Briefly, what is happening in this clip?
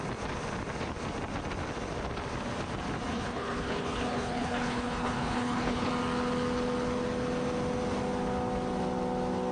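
Turbocharged sport side-by-side engines at full throttle on a quarter-mile drag pass, holding a steady high engine note under heavy wind noise.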